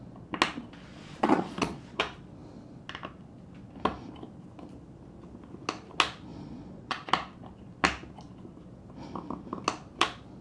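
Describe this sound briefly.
An Allen key clicking and tapping against the bolts and seat plate of an office chair as the bolts are screwed down during assembly: irregular sharp clicks, some in quick runs, with short pauses between.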